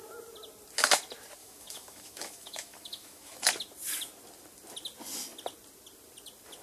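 Boots and hands knocking and scraping on the bark of a leaning tree trunk as a man climbs it, with sharp knocks about half a second in and near three and a half seconds in. Faint bird chirps come and go.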